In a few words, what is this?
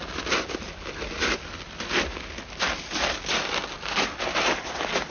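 rustling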